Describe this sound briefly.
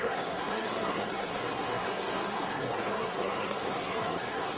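Steady, loud rush of river whitewater pouring through a standing wave in the rapids.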